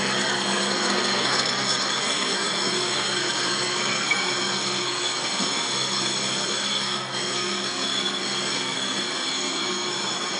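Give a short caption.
Roadworks machinery running steadily: a constant loud noise with several high steady tones held through it.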